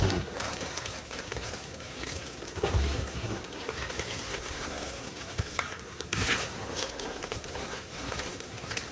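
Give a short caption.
Crumbled teal-dyed gym chalk crushed and squeezed in bare hands: a steady gritty crunching and sifting of grains.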